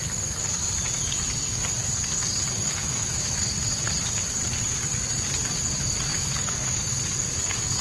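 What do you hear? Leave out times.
Forest insects droning in a steady high-pitched chorus.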